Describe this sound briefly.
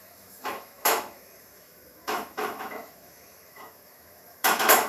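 Kitchenware being handled on a stainless steel gas stove: a few short knocks and clatters.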